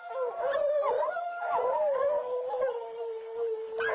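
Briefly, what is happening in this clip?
A pack of hunting hounds in full cry.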